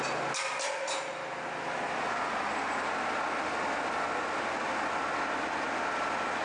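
Heavy construction machinery running with a steady drone, with a few sharp clicks about a second in and a faint high beep repeating at intervals.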